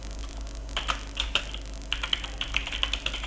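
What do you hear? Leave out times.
Typing on a computer keyboard: runs of quick keystrokes with short pauses between them, over a steady low hum.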